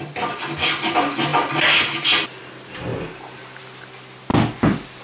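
Wooden saw vise being worked by hand: wood parts rubbing and creaking with short squeaks for about two seconds. Then three sharp wooden knocks near the end as the vise is moved.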